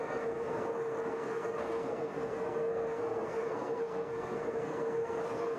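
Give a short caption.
Electric cogwheel railcar of the Pilatus rack railway running, heard from inside: a steady rumbling noise with a constant mid-pitched drive whine.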